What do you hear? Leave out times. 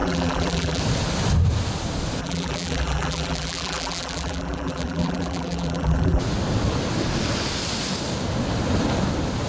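Heavy surf crashing into a narrow rocky inlet.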